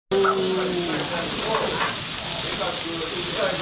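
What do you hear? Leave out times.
Strips of pork belly sizzling on a hot grill plate, a steady hiss.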